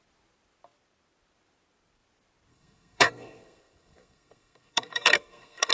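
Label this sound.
air rifle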